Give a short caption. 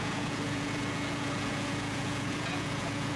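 Engine and rotary blower head of a subway snow-thrower work train running steadily while it throws snow off the tracks.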